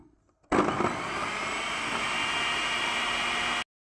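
Electric mixer grinder running, grinding chopped onion and tomato into a paste. It starts suddenly just under a second in, runs steadily with a high whine, and cuts off just before the end.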